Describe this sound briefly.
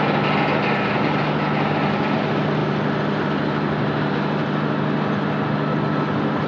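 Diesel locomotive pushing a Soyuz rocket's rail transporter, running steadily with a low engine hum and a constant high whine.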